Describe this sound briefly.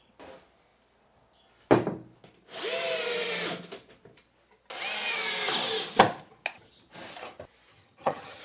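Cordless drill driving screws into plywood in several short runs.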